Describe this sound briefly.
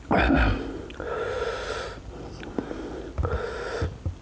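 A person's loud breathing.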